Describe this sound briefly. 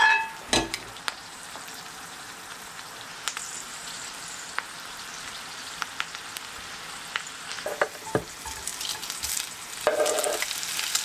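Garlic and diced pancetta frying in olive oil in a cast-iron skillet.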